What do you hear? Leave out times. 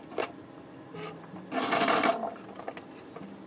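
Electric sewing machine stitching through layered paper in runs.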